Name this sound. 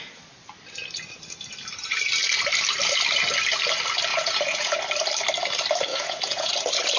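water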